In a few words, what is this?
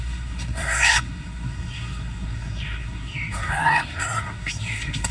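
animal call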